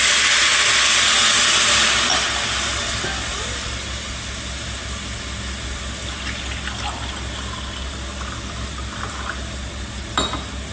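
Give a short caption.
Rice and morel pieces frying in a pot, stirred with a wooden spatula, with a steady sizzle.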